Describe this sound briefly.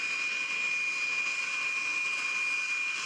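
B-52H bombers' TF33 turbofan jet engines running at takeoff power: a steady jet whine with two high tones over a rushing noise.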